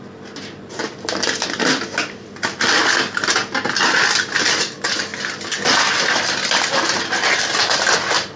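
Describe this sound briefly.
Clicks and clatter of a metal springform cake pan being unlatched and handled, with a ceramic plate knocked on the counter and aluminium foil crinkling in irregular stretches.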